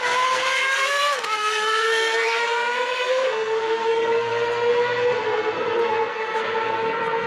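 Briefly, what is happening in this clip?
The Renault RS27 2.4-litre V8 of a 2012 Lotus E20 Formula 1 car, held at high revs with the rear tyres spinning in smoky donuts, its pitch wavering as the throttle is worked.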